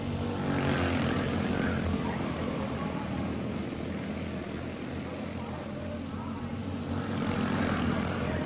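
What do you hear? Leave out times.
A pack of Senior Honda quarter midget race cars running laps on a small oval, their small single-cylinder Honda engines buzzing together.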